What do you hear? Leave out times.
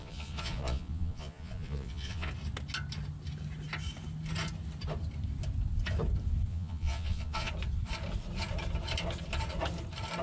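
Worm-drive hose clamp being tightened with a screwdriver around an exhaust tailpipe: many sharp, irregular clicks as the screw ratchets over the band's slots.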